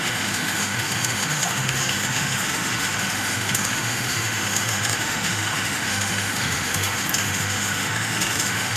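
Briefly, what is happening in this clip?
Aquarium aeration: an air stone bubbling steadily under water, with the steady low hum of the electric air pump that feeds it.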